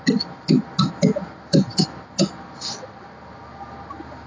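Marker pen clicking and scraping on a writing board in short, irregular strokes, about two a second, which stop about three seconds in.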